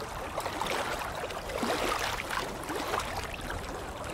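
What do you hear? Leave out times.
Small waves on a wide river lapping and splashing.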